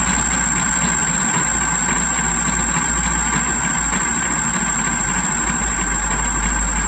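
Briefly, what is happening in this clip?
A 3D-printed multi-coil motor/generator running with a steady electric hum and whir, slowly getting a little quieter.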